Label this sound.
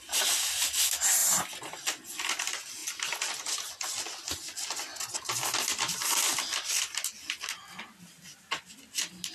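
paper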